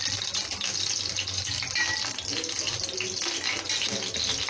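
Hot cooking oil sizzling and crackling in an iron kadai, a steady hiss with many small pops. About one and a half seconds in there is a single sharp metallic clink.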